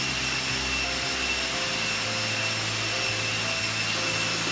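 Steady high-pitched insect drone, continuous and unchanging.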